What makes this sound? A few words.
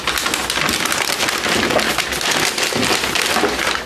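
tissue paper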